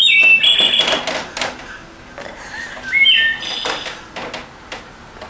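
Audubon singing bird clock playing its recorded bird call, two short chirping phrases a few seconds apart, the first louder. Sharp clicks and taps run through it as the cat paws at the clock.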